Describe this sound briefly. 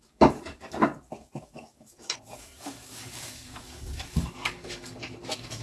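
Knife cutting along rolls of filled filo pastry on baking paper, with paper rustling and scattered light knocks from handling the dough.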